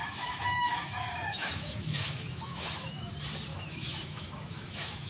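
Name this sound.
broom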